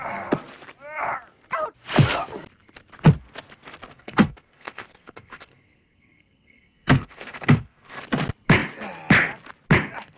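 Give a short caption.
Fight-scene punches and kicks landing: a rapid series of sharp whacks and thuds, with grunts and groans between the blows.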